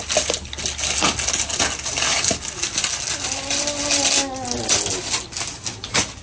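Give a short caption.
Dry crackling and crunching in straw, many sharp clicks close together.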